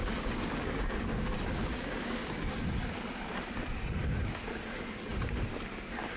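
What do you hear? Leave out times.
Wind rushing over the microphone of a mountain bike descending a rough dirt trail, with tyre noise and a steady run of clicks and knocks from the bike rattling over the ground.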